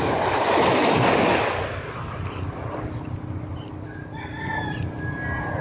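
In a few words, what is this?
sea wind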